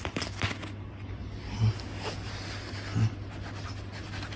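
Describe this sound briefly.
A kitten's claws scratching and scrabbling on a cloth bedsheet as it pounces at a plastic cable tie being dragged across it, with soft rustling of the fabric. A few sharp clicks stand out.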